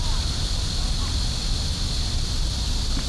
Walking in the park, Cicadas, sound of birds, Footsteps, Traffic sound
Taoyuan District, Taoyuan City, Taiwan, 15 July, ~19:00